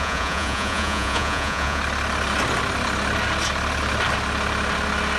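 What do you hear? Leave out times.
Autocar WXLL garbage truck running at idle while its Labrie Minimax side-loader arm works a cart.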